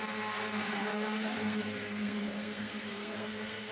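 Quadcopter's four brushless motors spinning Gemfan 9x4.7 propellers, a steady buzzing drone that is loudest about a second in and eases off as the craft comes down.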